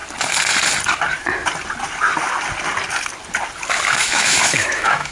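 Water thrown from a bucket splashing over a dog, loudest about three and a half seconds in.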